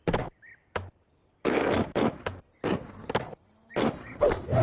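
Skateboard on a small ramp: two short clacks, then the wheels rolling in a few noisy runs broken by knocks of the board.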